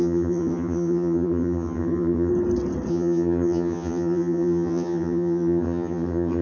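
Steady machine hum over a low rumble, one tone in it swelling and dipping about once a second, with a few faint light ticks.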